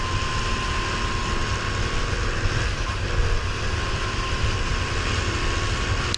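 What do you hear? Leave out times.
Go-kart engine heard onboard while racing, its whine rising and falling as the kart accelerates and eases off, dipping briefly several times. A heavy low rumble of wind on the microphone runs under it.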